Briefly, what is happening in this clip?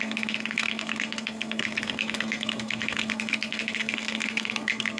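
Fast, continuous typing on a Wind X mechanical keyboard with Gateron KS3 switches on a carbon fiber plate and GMK ABS keycaps: dense clacking keystrokes in a typing-sound test, over a faint steady low hum.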